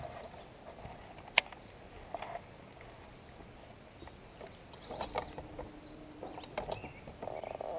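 Scattered clicks and knocks, the sharpest about one and a half seconds in, with a brief run of small bird chirps about halfway through.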